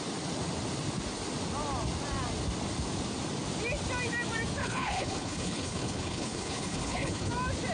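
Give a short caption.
Small waterfall pouring into a river pool: a steady rush of falling water, with low gusts of wind on the microphone.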